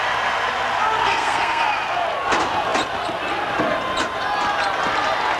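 Steady crowd noise in a basketball arena after a home-team basket, with a few sharp knocks of the ball bouncing on the hardwood floor.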